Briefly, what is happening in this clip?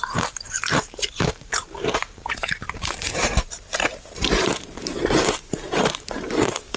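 Refrozen shaved ice coated in matcha powder being bitten and chewed close to the microphone.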